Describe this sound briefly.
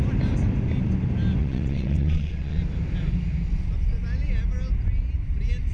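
Airflow from a paraglider in flight buffeting an action camera's microphone: a loud, steady low rumble of wind noise.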